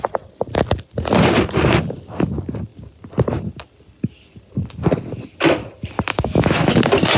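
Irregular footsteps and light knocks mixed with rustling and handling noise from a phone being carried and swung about by hand.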